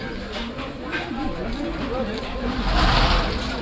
Souk Haddadine, Marrakesch, Marokko - metal workers, ambience
blacksmith at work in the Haddadine (metalworkers) souk. the location is guessed, it's almost impossible (and a nice experience) to find the exact position within this labyrinth of markets and narrow streets.
(Sony PCM D50, OKM2)